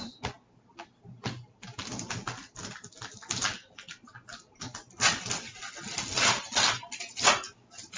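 A trading-card pack's foil wrapper being torn open and crinkled by hand, in short, irregular crackles.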